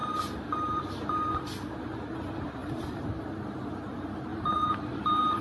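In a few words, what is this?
laptop beep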